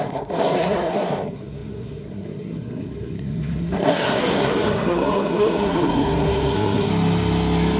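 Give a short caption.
Motorized pesticide sprayer running with a steady hum of several pitches while insecticide is sprayed from a hose wand, the hiss of the spray on top.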